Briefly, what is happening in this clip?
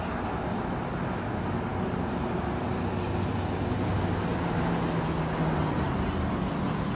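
Road traffic: cars and other motor vehicles passing on a busy multi-lane road, a steady mix of engines and tyre noise.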